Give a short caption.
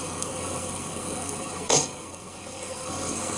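Three sharp plastic clicks and knocks.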